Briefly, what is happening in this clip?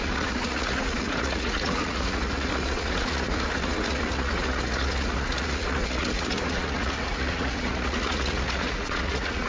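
Mountain bike rolling over a rough, stony trail: a steady rumble of tyres on rock with frequent small rattles and knocks from the bike, and wind buffeting the body-mounted camera's microphone.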